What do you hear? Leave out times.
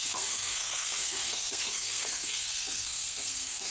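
Chopped onion, tomato and brinjal with ground spices sizzling steadily in hot mustard oil in a metal kadai.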